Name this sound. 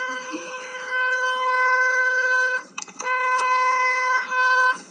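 car horn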